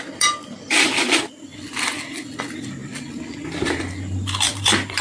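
Crisp kerupuk crackers being snapped into pieces by hand: several faint, short crunching crackles, the longest about half a second in.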